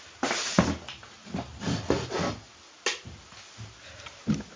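A handful of scattered light knocks and thuds with some rubbing between them.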